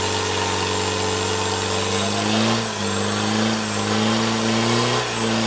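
Diesel 4x4 drag truck's engine idling steadily, then revved a few times from about two seconds in, the pitch climbing and dropping back with each rev.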